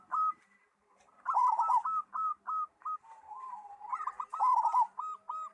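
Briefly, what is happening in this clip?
Zebra dove (local perkutut) singing its rolling coo, described as a big voice.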